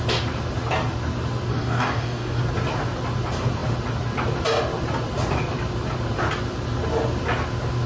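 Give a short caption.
LG DLE7300WE electric clothes dryer running: a steady low hum of the motor and turning drum, with irregular soft knocks as the tumbling load of bed linens drops inside the drum.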